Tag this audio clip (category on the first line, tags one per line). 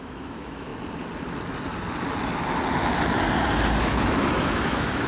Sound effects > Vehicles
car
tampere
field-recording